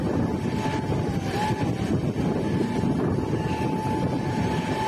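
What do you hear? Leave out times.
Rushing rattle and wind of a passenger train's coaches passing close by at speed in the opposite direction, heard from another moving train.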